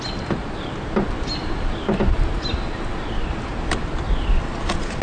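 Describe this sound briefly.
Plastic clicks and knocks as a taillight wiring connector is pried and worked loose on a Tesla Model 3 trunk-lid trim panel with a small pen. There are about seven sharp clicks, and the loudest two come late.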